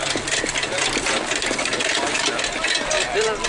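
A harness horse pulling a sulky goes past close by: a quick, irregular clatter of hoofbeats and the rattle of the sulky and harness.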